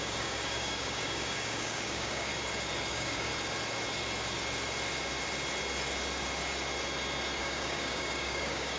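INDEX lathe running and machining a part: a loud, steady machine noise with a constant high whine. It cuts off abruptly near the end.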